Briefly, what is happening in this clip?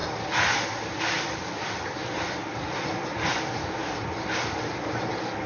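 Metal ladle stirring thickening gravy in a wok.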